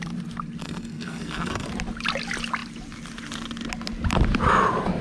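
Water splashing as a bass is lipped and lifted out of the lake beside an aluminum boat, with scattered clicks, then hollow knocks and clunks on the aluminum boat as it is brought aboard, the loudest near the end. A steady low hum runs under the first part and stops about four seconds in.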